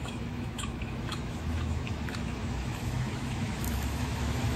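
A person chewing food close to the microphone, with small wet mouth clicks in the first couple of seconds. A low rumble grows louder toward the end.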